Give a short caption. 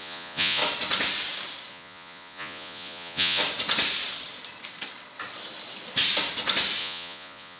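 Pneumatic pouch packing machine cycling steadily.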